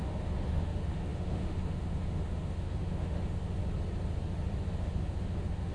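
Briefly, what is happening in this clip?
Cabin noise of a KTR700 diesel railcar under way: a steady low engine drone and the rumble of the wheels on the track.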